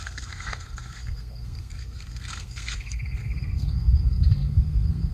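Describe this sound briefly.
Outdoor ambience.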